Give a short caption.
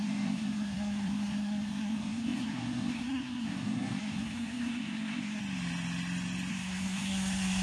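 An engine running with its speed rising and falling several times.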